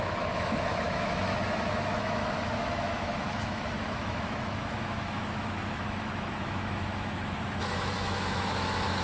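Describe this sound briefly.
Tractor diesel engines running steadily as tractors drive slowly past, first a Fendt tractor.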